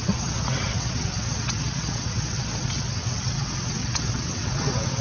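Insects droning in one steady high-pitched tone, over a constant low rumble.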